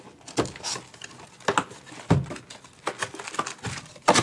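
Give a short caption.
Cardboard trading-card hobby box being torn open and its lid flap lifted, with crinkling of the plastic wrap and foil card packs being handled.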